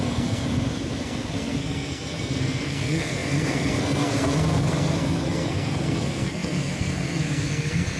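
Small sea waves splashing and washing against breakwater rocks, under a steady low engine hum from a motor nearby.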